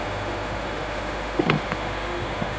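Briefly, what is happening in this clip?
Steady hiss of an analog Betamax video tape recording with a faint steady hum, broken by about six short soft clicks and knocks.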